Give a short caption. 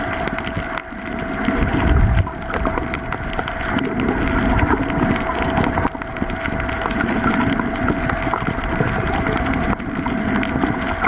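Muffled underwater sound picked up by a submerged camera: an uneven low rush of water with a steady high-pitched hum running through it.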